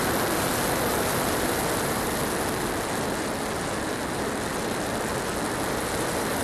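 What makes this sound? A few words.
RC airplane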